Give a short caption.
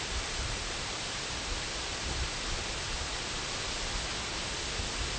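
Water pouring over a low dam spillway and rushing across rocks: a steady, dense hiss.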